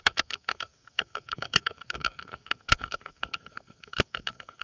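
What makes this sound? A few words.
tapping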